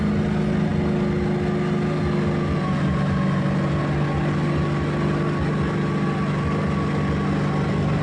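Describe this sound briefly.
Mega mud truck engine working hard through deep mud, held at a fairly steady high rev for most of the time.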